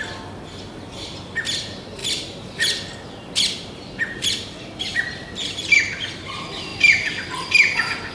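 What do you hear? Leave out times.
Male grey francolin calling. It starts with scattered single notes.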